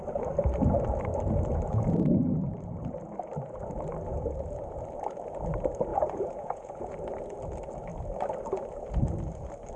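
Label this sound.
underwater noise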